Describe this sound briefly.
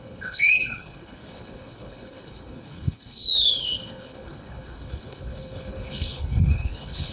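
Small songbirds chirping in short clusters.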